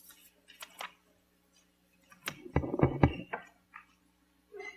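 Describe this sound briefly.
Handling noise at a lectern microphone: scattered light clicks and rustles.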